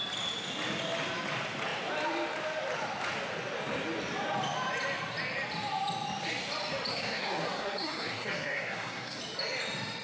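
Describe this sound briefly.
Basketball game in a gymnasium: steady chatter from spectators, with a basketball bouncing on the hardwood court now and then. The sound echoes in the large hall.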